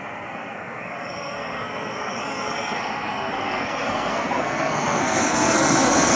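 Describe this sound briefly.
West Coast Railways Class 47 diesel locomotive 47804.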